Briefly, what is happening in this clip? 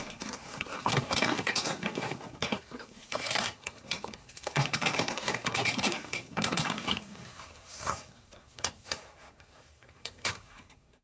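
Plastic Lego minifigures and bricks clicking, tapping and clattering on a tabletop as they are handled, in an irregular string of sharp knocks.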